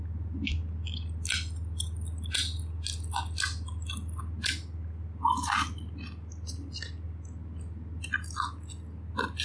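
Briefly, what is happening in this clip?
Close-up eating sounds: chewing and biting into pan-fried gyoza, with irregular sharp, crisp clicks and smacks from the mouth. A steady low hum runs underneath.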